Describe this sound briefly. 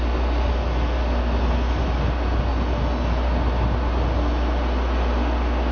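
KTX-Sancheon electric high-speed train humming steadily at the platform and slowly pulling out past the listener. It is an even, continuous drone with a strong low rumble and no distinct clanks or horn.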